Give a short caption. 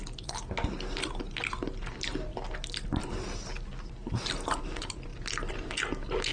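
Close-miked chewing of chicken drumstick curry and rice eaten by hand: many quick, irregular mouth clicks and smacks.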